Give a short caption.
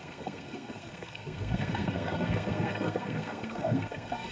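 Scuba diver breathing through a regulator underwater.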